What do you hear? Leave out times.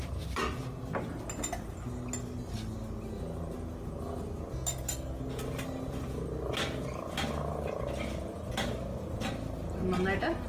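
Stainless steel pots, a steamer tier and a bowl clinking and clattering as vegetables are put into the steamer: about half a dozen sharp clinks spread out over a low steady hum.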